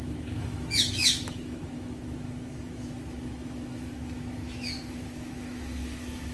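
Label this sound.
parakeet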